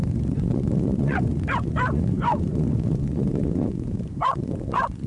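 A dog barking: about six short barks, four in quick succession and then two more a couple of seconds later, over a steady low rumble.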